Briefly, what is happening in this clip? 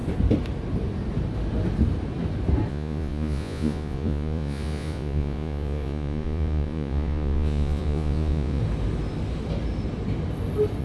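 Cabin noise on the upper deck of a Volvo B5LH hybrid double-decker bus on the move: a steady low rumble from the drivetrain and road, with a few clicks and knocks from the body.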